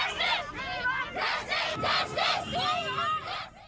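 Crowd of nurses chanting protest slogans together, loud and rhythmic, cutting off suddenly just before the end.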